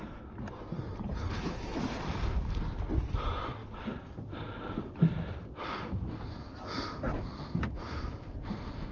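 An angler breathing hard and fast, one or two puffs a second, from the strain of fighting a hooked fish on rod and reel, over wind noise on the microphone.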